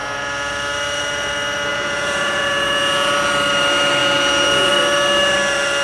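Nitro-powered radio-controlled model helicopters flying overhead, their glow engines and rotors making a steady high whine that swells a little around the middle.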